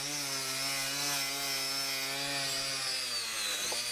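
Cordless angle grinder spinning a nylon cup brush against a wooden board, its motor whine wavering slightly in pitch as the brush is pressed on. This is the low-speed setup for brushing light crusts of lime off timber beams.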